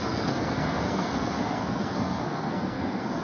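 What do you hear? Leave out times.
Old electric trams rolling through a curve on street tram tracks, mixed with city traffic: a steady rumble and hiss.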